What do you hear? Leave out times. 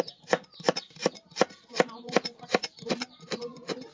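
Knife chopping on a cutting board.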